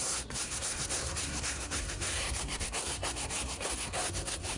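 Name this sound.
scrubbing brush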